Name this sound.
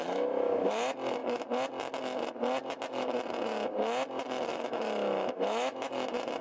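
car exhaust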